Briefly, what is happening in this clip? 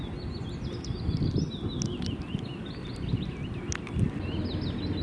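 Several small birds chirping and trilling in short repeated phrases over a steady outdoor background.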